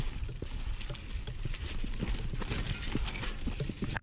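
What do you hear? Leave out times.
Nukeproof mountain bike rolling down a rough, dry dirt-and-rock trail.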